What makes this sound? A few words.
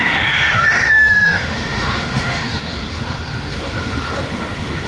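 rooster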